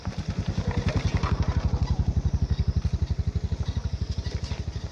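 A small engine running with an even, low pulsing beat, getting louder over the first second and a half and then slowly fading.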